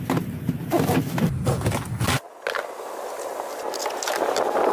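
Plastic shrink wrap crinkling, with scissor snips and light clicks and scrapes of hollow vinyl fence rails being unwrapped and handled. A low rumble in the first half stops abruptly with a sharp click a little past two seconds in.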